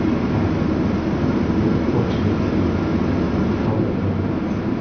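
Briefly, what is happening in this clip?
Steady low rumbling background noise with no distinct events, as from a room's ventilation or the recording's own noise, with faint indistinct voices under it.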